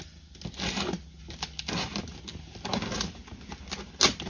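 Utility knife slicing and ripping through layers of packing tape on a cardboard box: an uneven run of short scratchy cuts and tears, with a couple of sharper snaps near the end.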